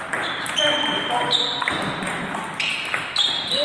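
Table tennis balls clicking off bats and tables in a quick, irregular patter from more than one table, some hits followed by a high ringing ping.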